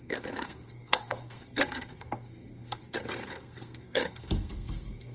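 African grey parrot making a scatter of short beak and tongue clicks over a faint steady hum, with a dull low thump about four and a half seconds in.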